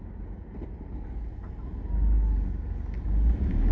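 2007 Ford Focus's four-cylinder engine running as the car moves slowly over gravel, heard as a low rumble that grows louder about halfway through.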